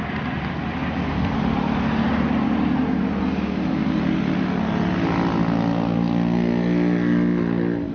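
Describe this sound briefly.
Jet airliner engines, loud, with tones that slide downward as the aircraft passes.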